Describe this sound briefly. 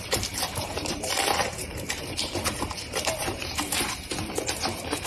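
Golden retriever puppy biting and chewing on corn on the cob held out by hand: faint, irregular crunching and clicking of teeth on the kernels.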